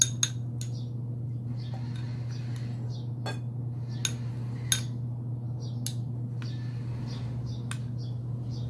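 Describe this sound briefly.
Metal spoon clinking and scraping against a ceramic bowl and plate while stirring and scooping food, in irregular sharp clinks, a few of them loud, over a steady low hum.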